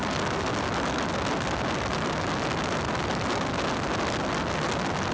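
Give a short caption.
Loud, steady wind rushing over the microphone of a phone held by a rider on a moving Harley-Davidson motorcycle at highway speed, with the motorcycle's engine and road noise mixed in.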